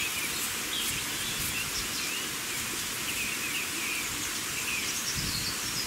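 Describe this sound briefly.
Small birds chirping and calling on and off over a steady outdoor hiss, with a few brief low rumbles.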